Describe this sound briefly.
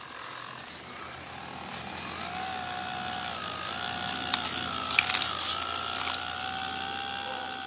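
Hydraulic pump of a radio-controlled Menzi 5000 walking excavator model whining, its pitch repeatedly dipping and rising as the boom and bucket work.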